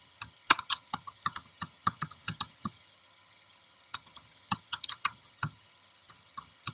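Typing on a computer keyboard: a quick run of keystrokes, a pause of about a second, then more keystrokes at a slower, uneven pace.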